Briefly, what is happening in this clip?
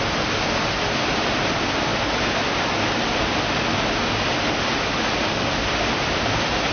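Waterfall pouring down rock into a pool.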